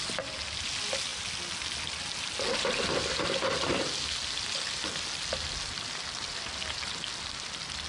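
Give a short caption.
Bacon frying in oil in a skillet over a wood fire, sizzling steadily with many small pops and spits.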